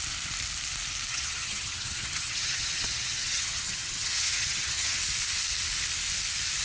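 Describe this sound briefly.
Bacon, onion and mushrooms sizzling in a cast-iron pan over an open fire, stirred with a wooden spatula, with scattered crackles and spatters.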